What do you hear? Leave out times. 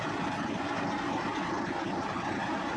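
Diesel semi-truck engines idling in a steady, loud drone.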